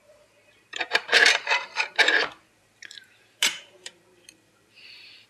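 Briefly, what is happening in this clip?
A metal spoon clinking and scraping against steel plates as food is served.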